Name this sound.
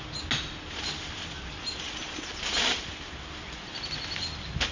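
twigs snapping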